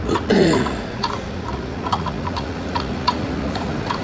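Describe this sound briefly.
Small metal clicks and clinks as piston and connecting-rod parts are handled and fitted by hand, over a steady low workshop hum.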